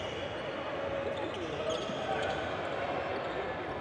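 A basketball bouncing on a hardwood court during play, with scattered sharp knocks over a murmur of voices in a large gym.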